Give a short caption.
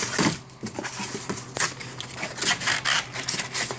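Cardboard egg boxes being handled and opened.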